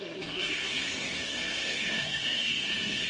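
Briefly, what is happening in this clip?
Handheld power tool working on the bolted wall boards of a barn, running under load.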